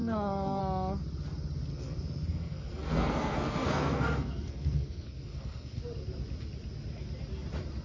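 A vehicle engine idling with a low, steady rumble. Near the start a short, level whine-like tone is held for about a second, and a loud rushing noise swells and fades about two and a half to three and a half seconds in.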